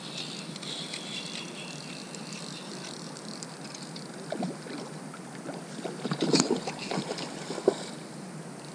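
Steady rush of river water and wind on the microphone, with a few short knocks and scrapes from handling the fly rod and line, clustered around six seconds in and once more near the end.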